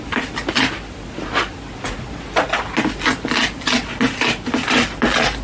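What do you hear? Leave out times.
Cardboard book mailer being handled and torn open: scuffing and rubbing of the card.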